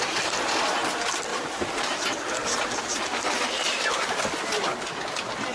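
Scattered clicks and scratchy rustling from a handheld camera being moved around inside a parked tractor's cab, with no engine running.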